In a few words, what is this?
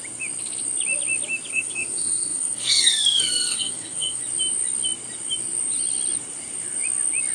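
hawk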